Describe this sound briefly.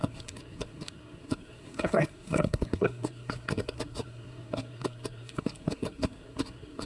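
Knife blade tapping and clicking on a bamboo cutting board as raw meat is sliced into chunks, in irregular sharp taps.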